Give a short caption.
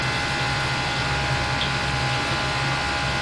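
Steady hum of a commercial kitchen's burners and exhaust fan, with sharp clinks of a metal ladle against a wok.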